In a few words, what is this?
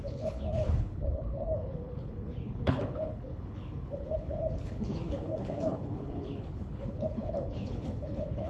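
dove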